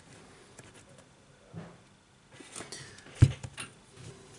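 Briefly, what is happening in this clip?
Irregular clicks, taps and light scrapes of tablet parts being handled and pressed into the tablet's metal frame by hand during reassembly.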